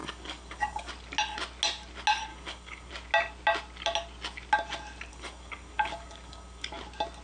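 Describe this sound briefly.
Spoon and fork clicking and scraping against a plate while salad is gathered up, a string of light clicks.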